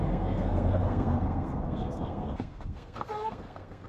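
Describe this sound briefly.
Street traffic.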